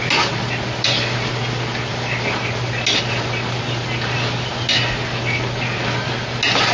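Spatula stirring chicken afritada in a metal wok, knocking sharply against the pan six times at uneven intervals, over a steady sizzle from the simmering pan.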